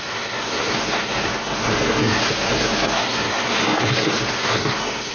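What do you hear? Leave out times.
Steady rushing noise.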